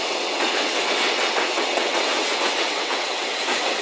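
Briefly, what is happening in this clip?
A long JR Freight container train rolling past at speed behind an EF210 electric locomotive. Its wagons' steel wheels make a steady, loud rolling noise on the rails, with a regular clickety-clack as they cross rail joints.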